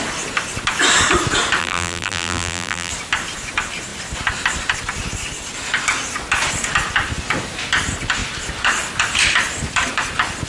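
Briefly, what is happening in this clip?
Chalk writing on a blackboard: a steady run of light taps with short scratchy strokes now and then.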